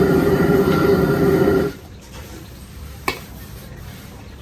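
High-pressure gas wok burner running loud and steady under a wok of stir-frying noodles, cut off abruptly about one and a half seconds in. After that, a quieter sizzle from the wok and one sharp metallic clack about three seconds in.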